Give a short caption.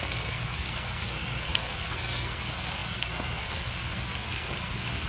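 Outdoor nature ambience: a steady low rumble under an even hiss, with scattered short high chirps.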